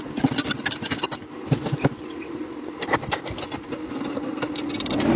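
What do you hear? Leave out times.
Metal clicks and clanks of a tyre lever working the inner tube out of a spoked wheel's rim and tyre during a puncture repair, over a steady motor hum.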